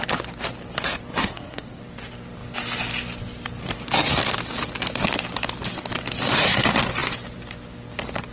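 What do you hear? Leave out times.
Clear plastic zip-top bag crinkling as hands dig into the damp peat moss inside it, in irregular bursts.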